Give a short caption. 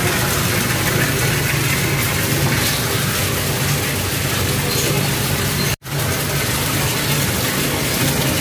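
Water splashing steadily down an artificial rock waterfall fountain, a continuous rushing hiss.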